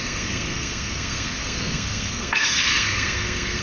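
A single sharp metallic clang with a brief ringing tail, about two and a half seconds in, over a steady hum of workshop machinery.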